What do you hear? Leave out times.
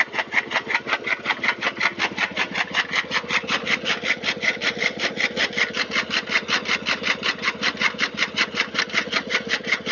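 Small petrol engine driving a toka chaff cutter that is chopping green fodder, the flywheel-mounted blades making a fast, even chopping rhythm over the steady engine drone.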